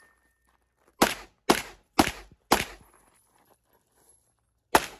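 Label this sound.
handgun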